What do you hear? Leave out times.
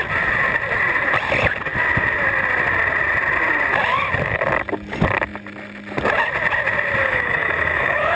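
Electric RC car's brushless motor and drivetrain whining, the pitch rising and falling with the throttle over tyre and road noise, heard from on board the car.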